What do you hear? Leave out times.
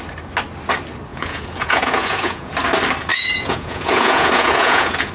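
Repeated hammer blows smashing a plastic inkjet printer, with plastic cracking, crunching and small pieces clattering onto asphalt in irregular bursts.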